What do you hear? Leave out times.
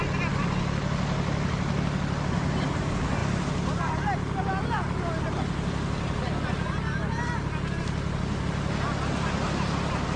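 A tractor engine running steadily with a low drone, over surf breaking on the shore and scattered distant voices calling.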